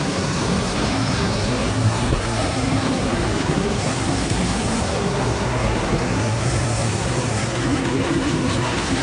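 A Gleaner F combine with its corn head passes right over, harvesting standing corn. Its engine and threshing machinery make a loud, steady, dense noise as the stalks are pulled in. A steadier hum rises out of it near the end.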